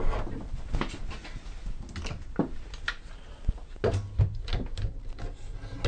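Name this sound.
clamping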